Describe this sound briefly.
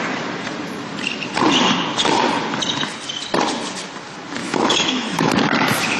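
Tennis rally on an indoor hard court.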